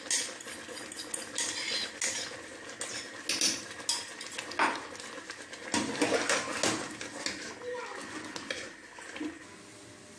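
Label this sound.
spoon and pot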